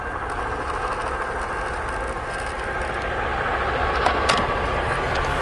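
Diesel-hauled grain train approaching, its vintage Clyde-EMD locomotives led by S-class S302 running with a steady low rumble that slowly grows louder. A faint thin steady tone sits over it, and there are two sharp clicks about four seconds in.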